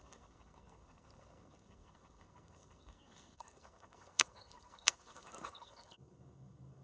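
A dog panting, with two sharp clicks about half a second apart in the middle. Near the end the sound cuts to a low steady hum.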